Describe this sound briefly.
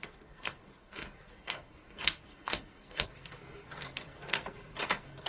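A run of light plastic and metal clicks and knocks as the suspension parts of a bare RC car chassis are handled.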